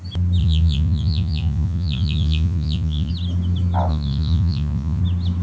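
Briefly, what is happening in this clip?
A brood of chicks peeping rapidly and almost without pause.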